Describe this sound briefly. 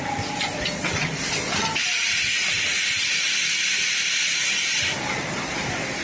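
Semi-automatic double-head cutting-disc making machine at work: light mechanical clatter and clicks.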